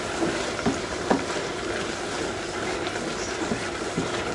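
Pasta simmering in a wide steel pan, giving a steady bubbling hiss, with a few light clicks and knocks against the pan.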